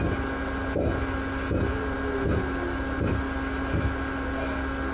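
Steady electrical mains hum, with a series of dull thumps about three-quarters of a second apart that grow fainter and stop about four seconds in.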